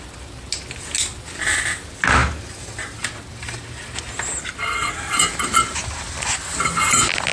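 Scissors snipping short pieces of plastic heat-shrink tubing: a few sharp clicks, the loudest snap about one and a half seconds in, then light handling and clicking of small pieces near the end.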